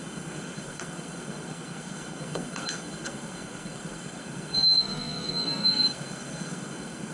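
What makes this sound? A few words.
continuity tester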